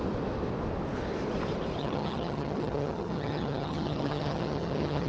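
Ocean surf washing against a rock ledge, a steady rushing noise, with wind on the microphone.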